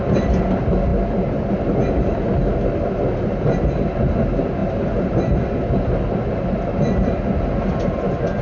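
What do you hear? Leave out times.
Electric tram running on street track, heard from inside the car: the rumble of wheels on rails.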